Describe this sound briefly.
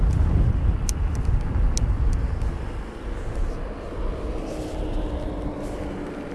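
Riding an e-mountain bike: wind buffeting the camera microphone and tyres rolling over a track give a steady low rumble.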